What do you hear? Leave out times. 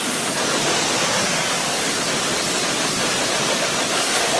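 Pressure-washer water jet spraying against a car's alloy wheel and tyre, a steady hiss and spatter that swells and eases a little as the jet is moved around the wheel.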